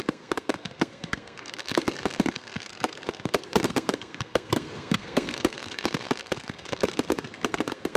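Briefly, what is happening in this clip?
Fireworks display.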